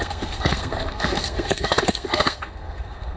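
Footsteps of a person moving quickly over a woodland path, irregular knocks about two to three a second, with rustling of brush and gear.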